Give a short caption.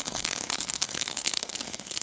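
Ground firework spraying sparks.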